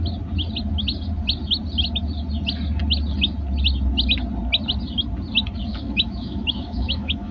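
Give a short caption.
Newly hatched chicks peeping continuously.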